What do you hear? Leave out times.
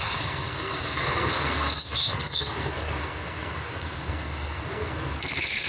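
A car's low engine rumble as its tyre slowly crushes small objects on asphalt.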